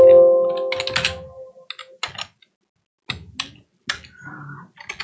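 Typing on a computer keyboard: scattered keystroke clicks and short runs of taps as a terminal command is entered. Near the start a short steady tone sounds and fades out over about a second and a half.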